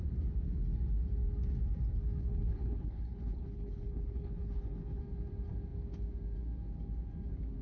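Cabin noise of an Airbus A320 rolling out on the runway after touchdown: a heavy low rumble from the landing roll and engines, loudest for about the first three seconds and then easing as the aircraft slows. A steady hum sits underneath.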